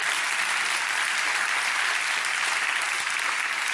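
Large audience applauding steadily, many hands clapping together, easing slightly near the end.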